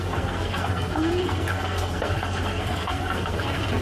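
Steady rushing background noise of a street-food stall kitchen over a constant low hum, with a few faint scattered clicks.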